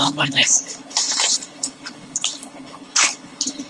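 A short stretch of low voice at the start, then about five soft, sharp clicks and taps spread unevenly over the rest.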